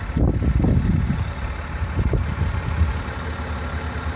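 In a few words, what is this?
wind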